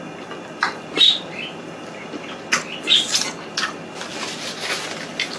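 Close-up wet mouth noises of someone eating saucy seafood: a string of sharp lip smacks and slurps while chewing, the loudest about a second in and a cluster around three to four seconds in.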